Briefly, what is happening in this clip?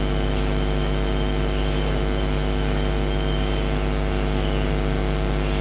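Steady electrical mains hum with an even stack of overtones, picked up through a corded microphone and sound system.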